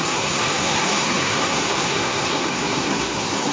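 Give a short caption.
Large log band saw running steadily as its blade cuts through a trembesi (rain tree) log into slabs.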